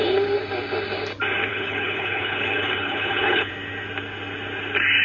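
Receiver hiss and static from a Kenwood TS-590 HF transceiver's speaker, tuned to an empty frequency in sideband mode as the operator changes band. The hiss comes on suddenly and changes in tone a few times as the radio settles on the new band.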